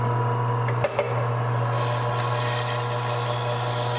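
KWS 320-watt electric meat slicer running, its motor giving a steady hum as the carriage pushes semi-frozen chicken breast through the 10-inch blade. A brief click about a second in, then a rasping scrape from about two seconds in as the blade cuts through the meat.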